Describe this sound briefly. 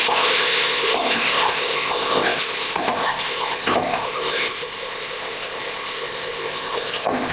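A wooden spatula stirs and scrapes a spiced pork mixture in an aluminium pressure cooker, with small knocks against the pot over a light sizzle.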